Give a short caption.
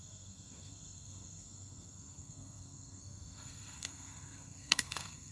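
A steady chorus of insects trilling at several high pitches, with a few sharp clicks and knocks.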